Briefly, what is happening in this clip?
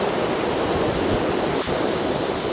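Steady rush of ocean surf, with wind on the microphone.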